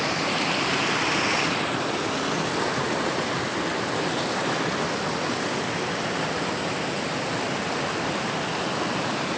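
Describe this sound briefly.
Small hillside stream cascading over rocks: a steady, loud rush of water close by.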